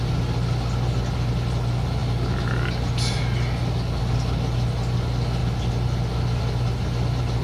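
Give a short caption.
Steady low mechanical hum, unchanging in level.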